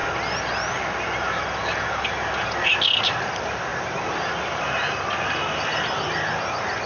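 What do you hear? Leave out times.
Outdoor wetland ambience.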